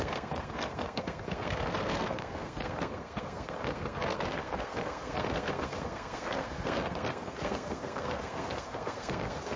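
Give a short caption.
Wind buffeting the microphone at the open door of the Deccan Queen express running at speed, over the train's rumble and a steady clatter of wheels on the rails.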